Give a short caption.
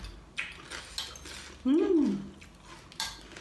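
Metal spoon and fork clinking and scraping on a ceramic plate, in many quick separate clicks, with chewing between them.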